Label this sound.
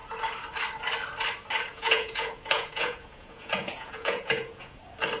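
screw thread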